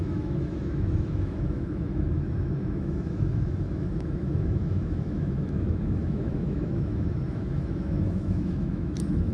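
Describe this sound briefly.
Steady low rumbling hum of running machinery.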